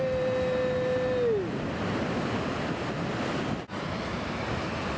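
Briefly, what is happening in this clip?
Surf breaking on a reef, a steady wash of waves with wind buffeting the microphone.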